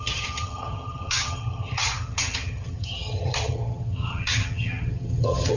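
Scattered sharp clicks and taps as a power cord is plugged in and a Teac UD-H01 USB DAC is switched on. A low hum grows in about two and a half seconds in.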